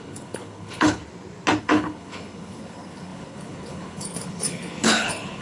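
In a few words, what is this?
frying cashews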